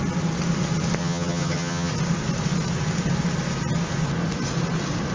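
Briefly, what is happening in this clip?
Tomahawk and T-bone steaks sizzling on a grill grate over a flaming charcoal fire, a steady hiss with scattered crackles and pops. A steady low hum runs underneath.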